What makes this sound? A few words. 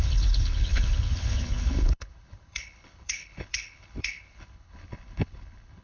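clicks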